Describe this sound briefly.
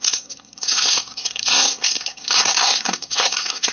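Foil wrapper of a Pokémon Team Up booster pack crinkling and tearing as it is opened and handled.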